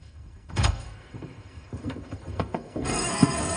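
A single thump about half a second in, then an electric bell starts ringing steadily about two and a half seconds in, the doorbell signalling a visitor at the door.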